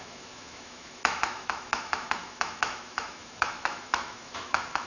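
Chalk tapping and scratching on a chalkboard as a line of characters is written: a quick run of sharp taps, about four a second, starting a second in, some with a short scrape after.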